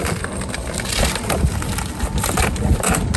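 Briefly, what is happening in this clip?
Heated RV water hose being handled and laid out: scattered clicks, knocks and rustles of the hose and its fittings.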